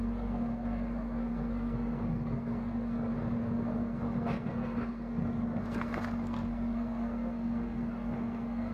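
Steady hum and rolling rumble inside the cabin of a moving electric airport train, with a few brief clicks about halfway through.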